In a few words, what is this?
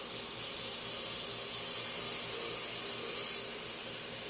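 power tool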